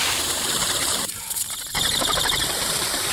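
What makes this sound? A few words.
hiss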